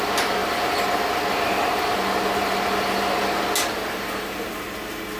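1943 Sidney 16x54 engine lathe running under power, a steady whine with a hum beneath. About four seconds in a lever clicks sharply and the whine stops, leaving a quieter running sound.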